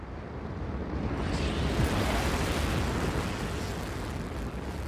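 A deep, rumbling noise swell that builds over the first two seconds, reaching up into a hiss, then holds steady.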